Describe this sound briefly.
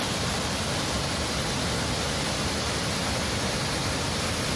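Waterfall with a heavy flow of white water pouring over a rock ledge into a pool: a steady, unbroken rush of water.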